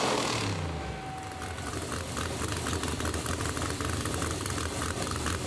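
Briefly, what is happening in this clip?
Drag-race Mustang's V8 run hard on a hub dyno.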